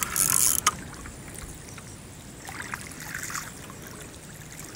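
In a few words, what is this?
ambience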